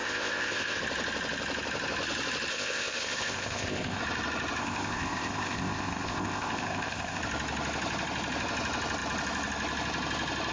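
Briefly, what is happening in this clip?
A fishing boat's engine running steadily.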